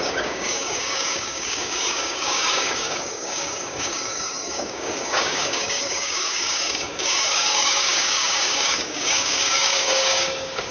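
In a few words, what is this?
train wagons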